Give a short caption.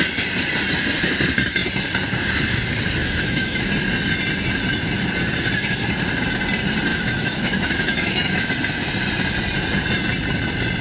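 Wagons of a long freight train rolling past at speed: a continuous rumble of steel wheels on the rails with a steady high-pitched ring over it.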